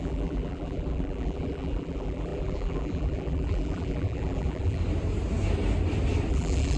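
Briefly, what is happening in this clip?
NYC subway L train car running at speed through the tunnel.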